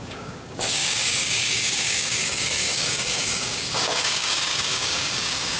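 Raw steak sizzling on the preheated plates of a T-fal OptiGrill contact grill. The sizzle starts suddenly about half a second in and holds steady, with a brief knock about three and a half seconds in as the lid comes down.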